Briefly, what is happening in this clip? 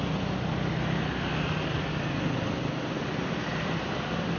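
Rail track-measuring inspection train running along street-level track amid road traffic.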